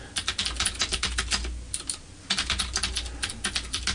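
Fairly quiet keystrokes on a computer keyboard as a short phrase is typed, in two quick runs with a pause of about a second between them.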